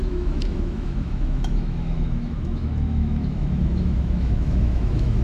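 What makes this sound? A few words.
chopsticks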